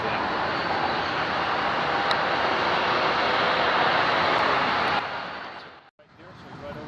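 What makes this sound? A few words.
passenger train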